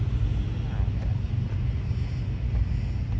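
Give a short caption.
Steady low outdoor rumble with two sharp smacks of a Spikeball roundnet ball in play.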